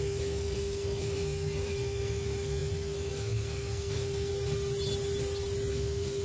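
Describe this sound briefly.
CNC router spindle running with a steady, high whine while its bit cuts a letter groove into a wooden board, over a continuous hiss.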